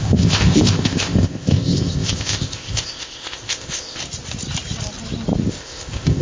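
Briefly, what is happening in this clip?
Rapid rasping strokes of a metal fish scaler scraping the scales off a large fish on a steel plate.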